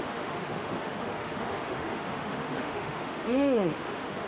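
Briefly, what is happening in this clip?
River water rushing steadily over rocks.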